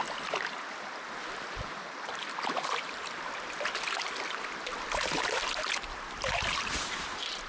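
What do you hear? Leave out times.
Drift boat drifting on a fast clear stream: water running and lapping along the hull.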